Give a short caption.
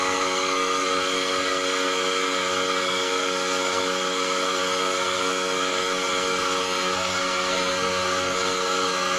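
Briggs & Stratton portable electric air compressor running steadily, its motor and pump filling the tank, powered through an inverter from a 48 V lithium battery.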